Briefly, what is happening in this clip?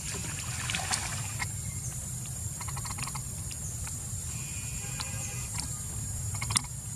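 Outdoor forest sound: a steady high insect drone over a low rumble.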